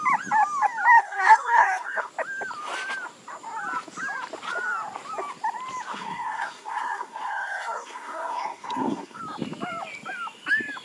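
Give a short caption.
Puppies whimpering and crying.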